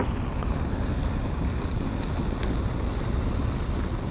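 Honey-marinated chicken fillet skewers sizzling as they cook: a steady hiss with scattered small crackles. A short knock sounds at the very start.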